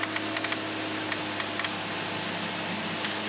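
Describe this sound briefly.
Jeep Cherokee XJ's engine running steadily as the lifted 4x4 crawls through deep mud.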